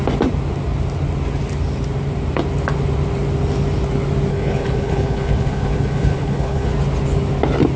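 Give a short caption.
A steady low mechanical hum, with a few sharp knocks of a knife against a cutting board as a rooster carcass is cut up.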